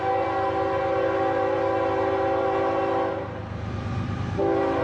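Diesel freight locomotive's multi-note air horn: a long blast that cuts off about three seconds in, then a short blast about four and a half seconds in, over the low rumble of the approaching train.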